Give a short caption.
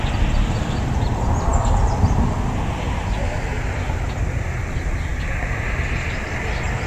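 Footsteps along a nature trail, with a low rumble of wind on the microphone and faint high chirps scattered through the background.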